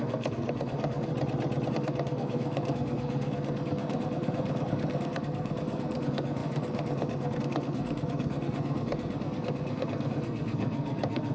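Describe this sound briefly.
Computerized electric sewing machine stitching steadily through layered fabric at a fast, even needle rate.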